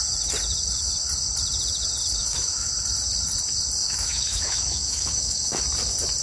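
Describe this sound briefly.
Steady, high-pitched chorus of insects chirring in the grass, with scattered small clicks and rustles throughout.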